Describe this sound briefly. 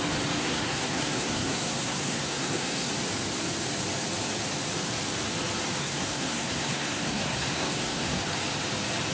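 Tomato bubble washing machine running: air bubbling churns the water in the stainless-steel tank while spray nozzles shower it, a steady rushing water noise with a machine hum underneath.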